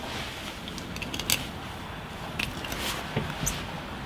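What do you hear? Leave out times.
Knife blade clicking and crunching as it cuts along a walleye's rib bones while separating the fillet: a run of small, sharp, irregular snaps.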